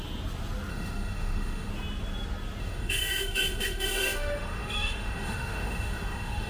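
Steady street traffic noise, with a vehicle horn honking in a few short blasts about three seconds in and a brief honk again near the end.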